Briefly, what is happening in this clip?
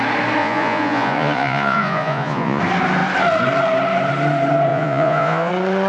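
Nissan Silvia S14 and Nissan 350Z drift cars, their engines revving up and dropping back again and again as they slide, with tyres squealing and skidding throughout.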